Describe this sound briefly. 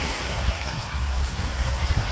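Small waves lapping on a sandy bay shore, with wind rumbling on the microphone.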